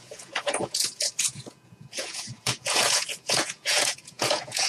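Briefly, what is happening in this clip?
Crackling and crinkling of clear plastic shrink wrap being torn and crumpled off a sealed box of trading cards, in irregular bursts with short pauses.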